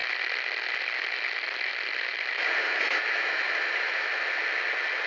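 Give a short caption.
Steady hiss, with a few faint short knocks and rustles.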